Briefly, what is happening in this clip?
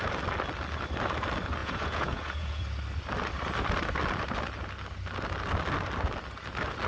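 Off-road vehicle driving slowly over a rough dirt two-track: a steady low engine drone under a rushing noise from wind and tyres, with frequent small knocks and rattles as it goes over bumps.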